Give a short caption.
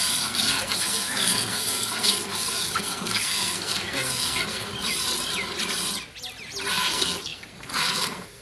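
Hand milking of a Nili-Ravi buffalo.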